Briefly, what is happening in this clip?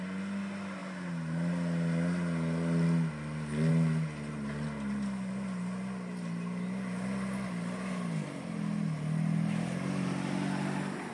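A 1980 Toyota pickup's 20R 2.2-litre four-cylinder engine revving up and down as the truck drives through loose sand.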